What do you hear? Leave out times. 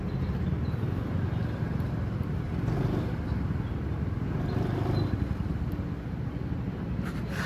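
Steady low rumble of motor traffic.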